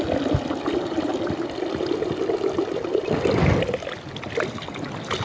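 Water pouring and dribbling from the soaked roots of a clump of water hyacinth held up over a river, splashing back into the water. It runs steadily for about four seconds, then thins to a lighter dribble.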